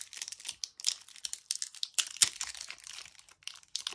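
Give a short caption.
Foil wrapper of a FIFA 365 trading-card booster pack being torn open and crinkled in the hands, in two long stretches of crackling and tearing. A few light clicks of cards being handled come first.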